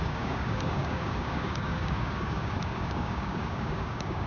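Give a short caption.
A car on the move.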